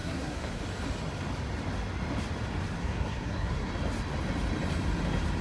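Freight cars of a long mixed manifest train, autoracks and then a boxcar, rolling past: a steady rumble of steel wheels on the rails that grows slowly louder.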